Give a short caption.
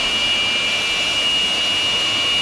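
Jet engines of a large four-engined turbofan transport running, a steady high whine over a broad even rush.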